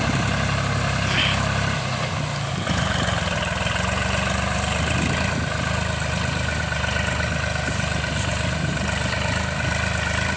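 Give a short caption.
Tractor engine running steadily as it drives a tractor-mounted boom sprayer through a field crop.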